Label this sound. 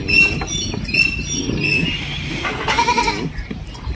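goat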